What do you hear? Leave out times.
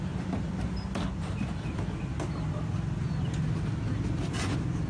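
Claw hammer driving nails into the pine frame of a wooden bird cage.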